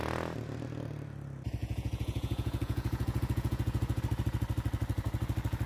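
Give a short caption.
Suzuki dual-sport motorcycle engine revving hard in several separate bursts of throttle as the rider tries for wheelies, the pitch sweeping as the bike passes.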